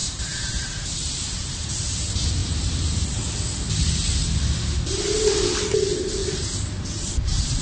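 Aerosol spray paint can spraying in long hissing passes, cut by several brief pauses where the nozzle is released, as graffiti outline and shadow lines are painted onto a concrete wall.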